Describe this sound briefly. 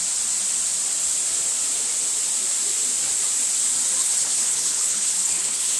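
Loud, steady rush of a waterfall's falling water, with a strong hiss.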